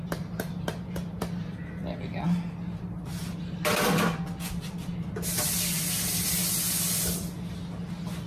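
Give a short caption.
Off-screen kitchen noises.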